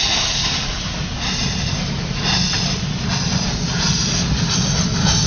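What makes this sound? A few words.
steam locomotive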